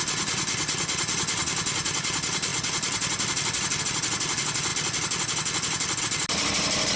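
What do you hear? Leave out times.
Single-cylinder lawn mower engine, converted to run on compressed air and fitted with a muffler, running steadily as a fast, even stream of exhaust pulses.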